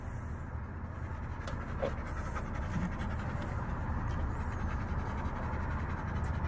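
A large Komondor–standard poodle cross dog panting after play, with a steady low hum underneath.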